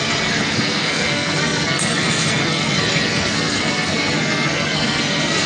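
Steady whirring running noise of a workshop machine, with a single light metallic clink about one and a half seconds in.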